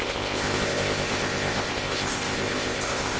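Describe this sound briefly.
Freshly overhauled 230 hp turbocharged Mercedes marine diesel running in the confined engine room on its first run after the rebuild, a loud, steady diesel clatter.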